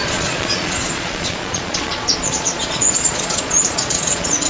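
Small birds chirping: many short, high chirps, coming thicker in the second half.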